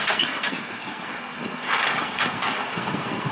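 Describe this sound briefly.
A grapple truck's steel tongs working in a gondola of concrete crossties.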